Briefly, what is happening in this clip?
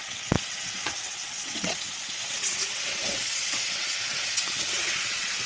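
Linguiça sausage and raw rice frying in hot fat in an aluminium pot on a wood-fired stove.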